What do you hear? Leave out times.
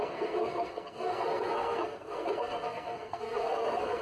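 Carpet sweeper being pushed back and forth over carpet, its brush roll whirring and rattling as it picks up small bits of debris.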